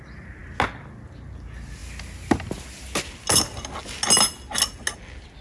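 A hammer knocks twice on the wooden wedge holding a carved board in a sawhorse. About two and a half seconds in comes a run of sharp metallic clinks and knocks as metal hand tools such as pliers are handled and set down on the wood.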